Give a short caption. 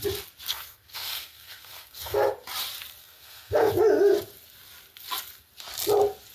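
A dog barking in short separate bursts, about five in all.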